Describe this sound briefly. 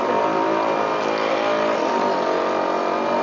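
Motor of a radio-controlled model boat running under way, its pitch drifting up and down with the throttle, over the rush of water along the hull.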